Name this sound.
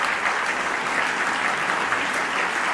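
audience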